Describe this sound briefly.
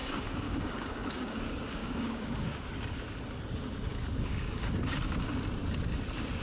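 Mountain bike rolling along a dirt trail: steady wind rushing over the microphone and tyre noise on the packed dirt, with a few sharp clicks and rattles from the bike over bumps.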